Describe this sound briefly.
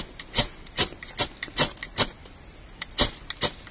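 Dry leaves and dirt rustling and scraping as they are handled by hand.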